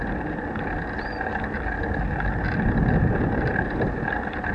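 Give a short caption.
Wind and road rumble of a moving bicycle, picked up by an action camera fixed to the handlebar without its protective housing.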